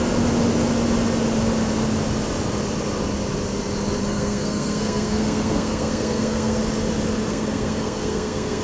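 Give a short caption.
Motorcycle engine running at a steady cruising pitch under a constant rush of wind on the microphone.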